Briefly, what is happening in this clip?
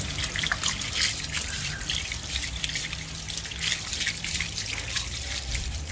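Water from a garden hose splashing and trickling over a wet dog's coat and onto concrete as the dog is bathed.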